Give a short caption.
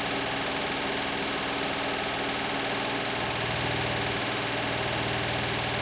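Beko WTK104121W front-loading washing machine spinning its drum at a steady high speed.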